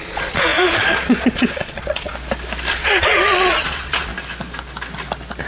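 Mahjong tiles clicking as a winning hand is laid open on the table, with short exclaiming voices and one drawn-out wavering cry about three seconds in.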